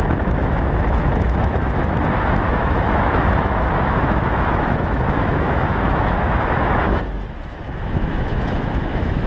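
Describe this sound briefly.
Wind noise from the airflow buffeting a paraglider pilot's action-camera microphone in flight.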